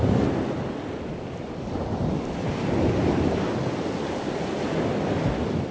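Ocean waves and wind, a steady rushing that swells and eases slowly and fades out near the end.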